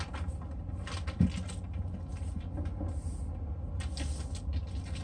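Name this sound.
plastic bag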